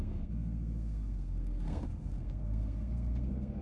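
Volkswagen T4 Transporter campervan driving, heard from inside the cab as a steady low engine and road rumble.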